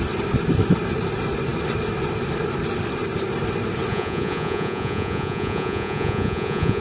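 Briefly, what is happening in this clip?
Truck-mounted borewell drilling rig running: a steady engine sound with occasional knocks from the drilling.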